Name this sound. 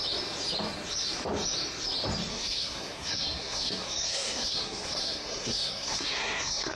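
bird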